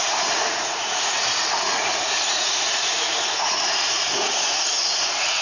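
Electric RC stadium trucks racing on a dirt track: a steady high whirr and hiss of motors, gears and tyres, with brief motor whines now and then as they throttle up.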